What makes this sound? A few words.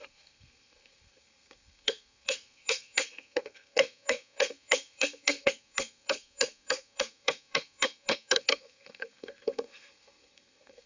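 hatchet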